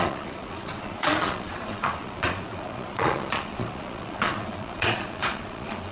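Irregular sharp knocks and clacks, about a dozen, from a child working a long-handled flat mop across a tiled floor.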